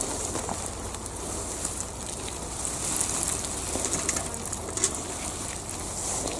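Rustling and crackle of a collapsible mesh fish trap being opened and shaken out, with a light patter of small fish flapping against the netting and a few faint taps in the second half.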